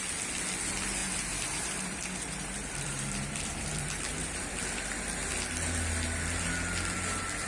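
Steady rain falling on a flooded street, with an SUV's engine running low as it drives slowly through the floodwater. The engine is loudest near the end.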